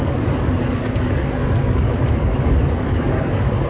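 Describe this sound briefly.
Steady low rumble of road traffic.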